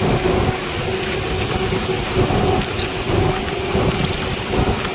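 Wind buffeting the microphone at highway speed, in irregular low rumbling gusts, over a steady engine hum and the tyre noise of trucks running alongside.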